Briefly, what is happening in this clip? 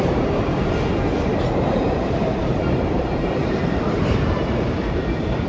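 New York City subway train running on the rails: a steady rumble of wheels and running gear, with faint high-pitched wheel squeal.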